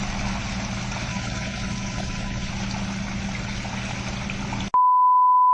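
A steady rush of water running out of the robot's acrylic tank into a plastic bin, over a faint low hum. About four and a half seconds in it cuts off abruptly for a loud, single-pitched test-tone beep lasting about a second, the tone that goes with a colour-bars test card.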